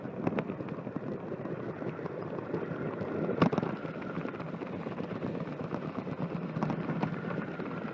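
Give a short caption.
HO scale model train running along its track, heard close up from a camera riding on the train: a steady rattling rumble of wheels and motor.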